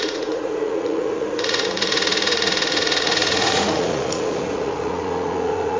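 SUSAN 1030SMP fish-stunning inverter buzzing with a rapid, even pulse while driving a 500-watt halogen bulb as its test load. The buzz cuts out just after the start, comes back about one and a half seconds in, and stops near four seconds, leaving a lower, steadier hum.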